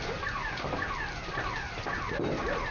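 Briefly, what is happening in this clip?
A building fire with scattered sharp pops.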